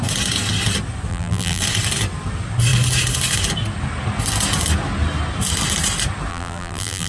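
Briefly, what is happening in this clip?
Stick (arc) welding on a steel truck chassis rail.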